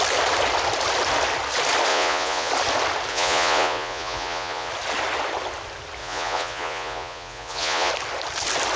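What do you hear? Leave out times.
Small waves washing at the shore, with wind.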